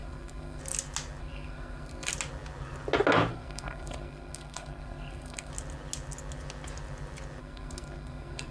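Clicks and scrapes of a thin metal tool prying the protection circuit board off a Xiaomi lithium-ion polymer phone battery, with the loudest a short crack about three seconds in, followed by a few faint ticks.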